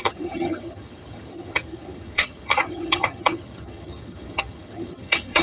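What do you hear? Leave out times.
Light, irregular clicks and ticks, a dozen or so in small clusters, as small screws are turned in by finger on the housing of a Mercedes A-Class W168 engine control unit with its integrated air mass flow sensor.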